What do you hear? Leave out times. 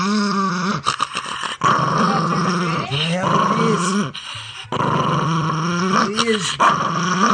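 Chihuahua growling to guard its bucket of candy, in three long spells that rise and fall in pitch, with brief breaks between them.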